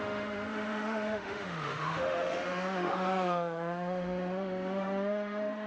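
Renault Clio RS race car's four-cylinder engine running hard through a hairpin. Its pitch drops about two seconds in, then climbs steadily as the car pulls away up the hill.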